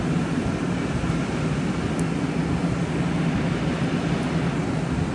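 Steady low rumble and hum of distant city traffic heard from high above the street, growing a little louder near the end.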